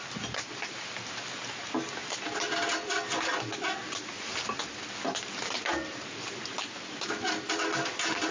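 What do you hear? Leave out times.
Bark and kindling being laid into a small wood-burning stove's firebox, with scattered clicks and knocks of wood on the stove's metal.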